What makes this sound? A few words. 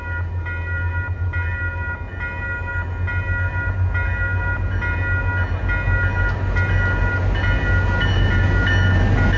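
commuter train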